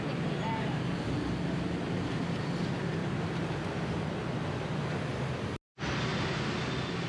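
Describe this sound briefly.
Steady road traffic noise with indistinct background voices.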